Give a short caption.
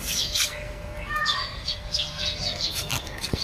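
Small birds chirping now and then, among scattered clicks and taps.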